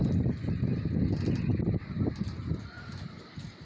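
Gusty wind buffeting the microphone, a rough low rumble that eases about two seconds in.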